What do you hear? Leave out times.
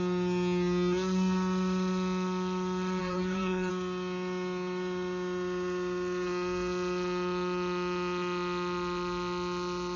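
Small handheld electric rotary tool running with a steady high whine as its bit drills into a chip in a car windshield.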